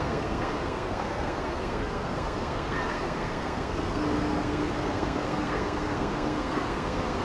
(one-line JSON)
{"title": "Ucluelet, BC, Canada - We would have ...", "date": "2013-12-15 10:29:00", "description": "We would have seen three before the coasts...", "latitude": "48.92", "longitude": "-125.53", "altitude": "6", "timezone": "America/Vancouver"}